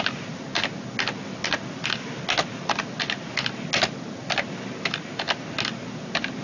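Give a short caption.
Computer keyboard keystrokes.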